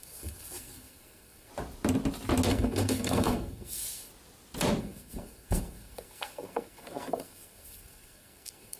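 Tumble dryer's top cover being set back on the cabinet and slid into place: a stretch of scraping and rattling, then a few sharp clicks and knocks as it seats, with small ticks after.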